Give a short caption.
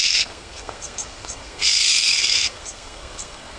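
Red-billed oxpecker calling.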